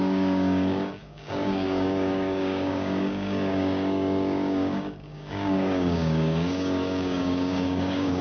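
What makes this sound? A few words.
garden shredder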